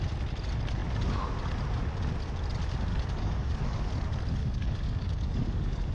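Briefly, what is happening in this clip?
Mountain bike descending a rough dirt trail at speed: heavy wind rumble on the microphone with tyre noise and a constant clatter of small clicks and rattles from the bike.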